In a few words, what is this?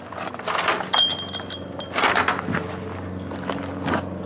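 footsteps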